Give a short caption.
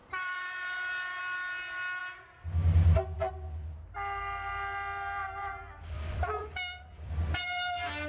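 A rapid series of Romanian locomotive horn blasts, cut one after another: short toots mixed with several long, steady multi-note chord blasts. A low rumble of a passing train sits under some of the long blasts.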